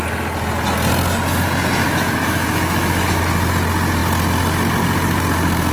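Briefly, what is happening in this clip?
Powertrac Euro 50 tractor's three-cylinder diesel engine working hard under load, hauling a loaded trolley up a rubble slope.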